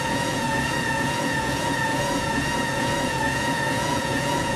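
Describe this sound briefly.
Road bike spinning on rollers: the tyres and roller drums give a steady whirring whine that wavers slightly in pitch with the pedalling, over a low rumble.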